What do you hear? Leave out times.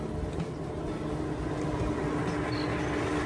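An SUV approaching along the road.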